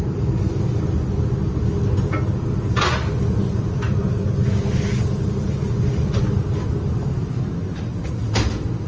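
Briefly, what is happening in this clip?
Metal spatulas tapping, chopping and scraping on a steel flat-top grill.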